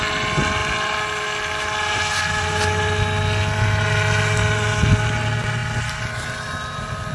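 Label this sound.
model airplane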